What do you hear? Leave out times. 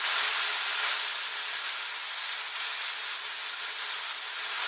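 Rust-Oleum Professional Series aerosol spray paint can spraying a gray top coat in a continuous hiss that rises and falls slightly in loudness.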